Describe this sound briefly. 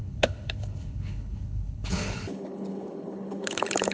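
Gloved hands refitting pipes and connectors on a diesel fuel filter housing, with scattered plastic clicks and handling noises.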